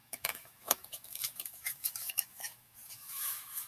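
Pages of a hardcover picture book being handled and turned: a string of light clicks and taps, then a short papery swish near the end.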